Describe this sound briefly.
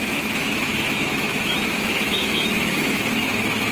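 Steady machine running noise: a constant low hum with a hiss over it, unchanging in level.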